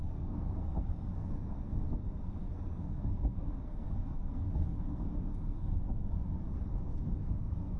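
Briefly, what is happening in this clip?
Steady low road noise of a car driving along, heard from inside the cabin: tyre and engine sound.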